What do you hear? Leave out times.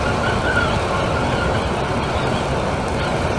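Temsa Maraton intercity coach cruising on a motorway, heard from inside the passenger cabin: a steady, even mix of engine and tyre road noise.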